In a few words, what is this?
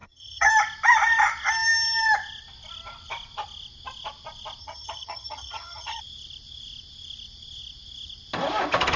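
rooster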